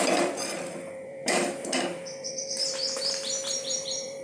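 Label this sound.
frying pan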